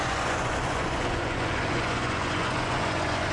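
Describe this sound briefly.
Diesel tractor engines running steadily as a convoy of vintage tractors drives past, giving a continuous low drone.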